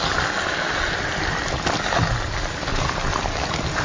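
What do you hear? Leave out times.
Chicken simmering and bubbling in its own released juices in an uncovered clay pot, with a ladle stirring it and knocking against the pot a few times.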